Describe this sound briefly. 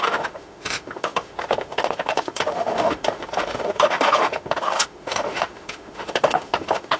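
A spatula scraping and tapping against a metal muffin top tin, prying out baked egg patties that stick to the pan, with irregular clicks and short scrapes.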